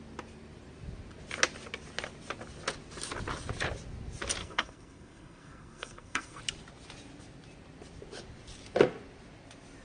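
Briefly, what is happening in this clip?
Close handling sounds of a plastic action figure and its packaging: scattered small clicks and taps.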